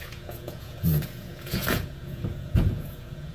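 Bag of Levi Garrett loose leaf chewing tobacco being handled: a few short, quiet crinkles and clicks, the sharpest about one and a half seconds in.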